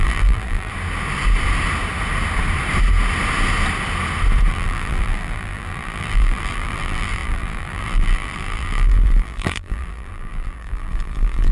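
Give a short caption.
Downhill mountain-bike ride heard from a helmet-mounted action camera: wind buffeting the microphone and tyres rumbling over a dirt and rock trail, with knocks and rattles as the bike hits bumps.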